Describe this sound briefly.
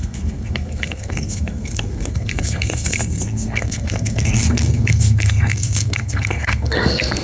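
A cat licking a wet lickable treat from a squeeze pouch.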